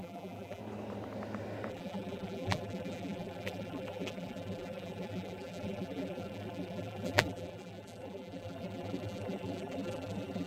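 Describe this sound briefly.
Panasonic WhisperLite ceiling exhaust fan running with a steady hum and rush of air, which seems to be at a reduced speed.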